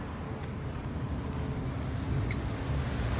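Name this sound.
road traffic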